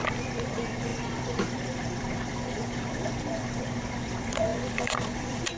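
Steady low hum and watery hiss of a store aquarium rack's filtration and water circulation, with a few sharp clicks, the loudest two near the end.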